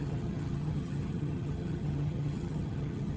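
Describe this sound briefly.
Cars of a manifest freight train rolling through a grade crossing at speed.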